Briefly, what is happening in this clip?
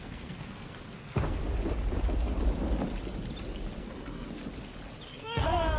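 Heavy rain falling with deep rumbling thunder. The downpour sound drops back.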